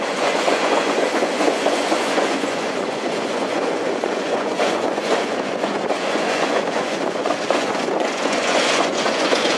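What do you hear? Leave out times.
Empty open-top coal hopper cars of a freight train rolling past close by, their steel wheels clacking and rumbling on the rails in a steady run of clicks and rattles.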